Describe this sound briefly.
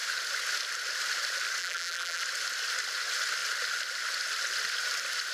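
Water trickling steadily down a rock ledge close by, a constant even splashing with no breaks.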